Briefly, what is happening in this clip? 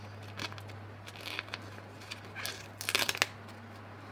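Planner stickers and their paper sheet being handled: scattered soft clicks and crinkles.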